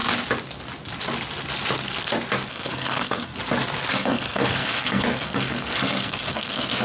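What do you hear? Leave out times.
Plastic courier mailer bag and inner plastic wrapping handled and torn open by hand: irregular crinkling and crackling throughout.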